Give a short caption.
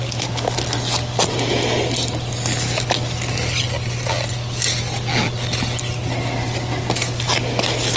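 Hand digging tool scraping and digging into garden soil while seedlings are set out, with scattered irregular clicks, scrapes and crinkles.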